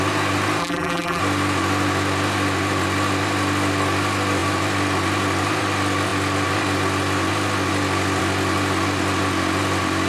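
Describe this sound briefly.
2014 Honda CB1000R's inline-four engine idling steadily through an aftermarket Yoshimura exhaust.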